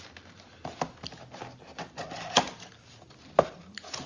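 Takeout food packaging being handled: a few scattered taps and knocks of cardboard and paper, the sharpest about three and a half seconds in.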